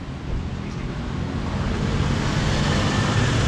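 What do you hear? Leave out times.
A bus engine running as it drives slowly past on the road alongside, with traffic noise.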